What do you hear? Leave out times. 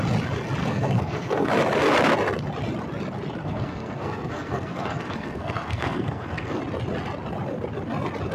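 Riding on a moving motorcycle: wind rushing over the microphone with the engine running underneath, and a few louder gusts of buffeting.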